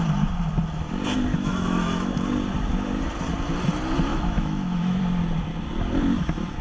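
A 2014 Honda CRF250's single-cylinder four-stroke engine at race pace, revving up and dropping back again and again as the throttle is opened and shut. It is heard from a helmet-mounted camera, with a heavy low rumble of wind and track noise under it. A brief clatter comes about a second in.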